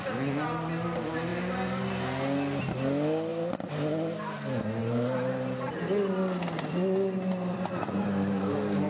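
Ford Fiesta rally car's engine revving hard through tight corners, its pitch climbing and then dropping sharply several times at gear changes and lift-offs.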